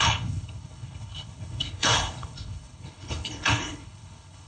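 Car jack being lowered slowly by hand: sharp metallic clanks about every one and a half to two seconds, as the car's weight is let down onto a block of wood to break a motorcycle tire's bead.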